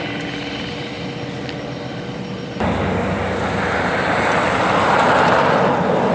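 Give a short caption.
A car engine running while people push the car, stuck in snow.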